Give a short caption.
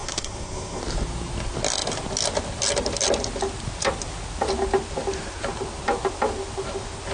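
Hand wrench clicking and clinking on steel nuts and the jeep's sheet-metal body while undoing the windshield bracket fasteners from inside the glove box: a scatter of sharp, irregular metal ticks.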